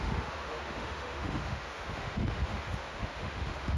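Wind gusting on the microphone, with irregular low rumbles, over a steady rush of the river below the cliff.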